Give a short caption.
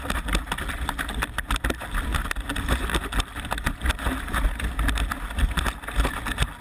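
Wind buffeting the microphone of a board-mounted camera while a kiteboard planes over choppy water, with the rushing hiss and slap of water and spray.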